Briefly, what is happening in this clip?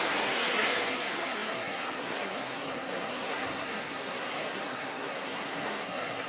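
Ocean surf washing onto a rocky shore: a steady rush of water that swells louder and eases back several times as waves come in.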